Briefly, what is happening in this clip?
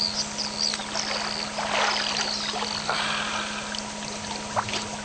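Water sloshing and splashing around a man wading waist-deep through a river.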